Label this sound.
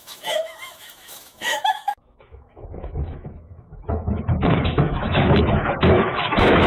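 knocking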